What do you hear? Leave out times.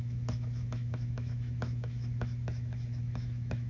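Fingers scratching and tapping lightly on a paper book.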